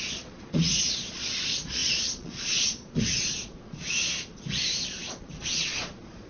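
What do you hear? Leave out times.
Hands rubbing and smoothing a self-adhesive wall wrap onto a wall.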